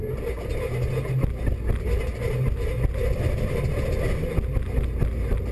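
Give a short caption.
Robin DR400 light aircraft's piston engine and propeller heard from inside the cockpit: a few faint clicks.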